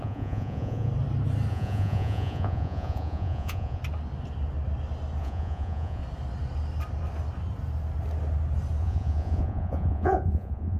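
A steady low rumble, with a few sharp separate clicks of a wrench working the oil pan bolts on a GM 5.3 V8. Two short barks come about a second apart near the end.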